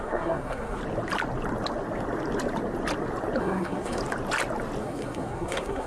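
Muffled underwater water ambience, a steady soft wash with scattered small clicks, two of them louder about one and a half and four and a half seconds in.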